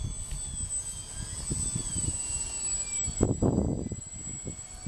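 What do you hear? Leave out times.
Parkzone S.E.5a RC model biplane's electric motor and propeller whining as it flies, the pitch rising and falling as it turns and passes, with wind buffeting the microphone in gusts.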